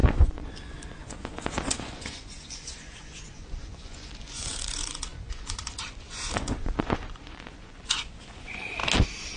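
Scattered small clicks, taps and scrapes of wooden ice cream sticks and a hot glue gun being handled on a table, the sharpest knock about nine seconds in. A short high tone sounds just before the end.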